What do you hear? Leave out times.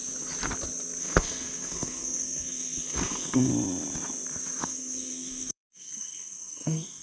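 Steady, high-pitched insect chorus.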